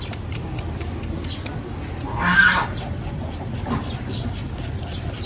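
Quick, irregular taps of a knife blade chopping into a cucumber held in the hand, shredding it. A bird calls once, loudly, about two and a half seconds in.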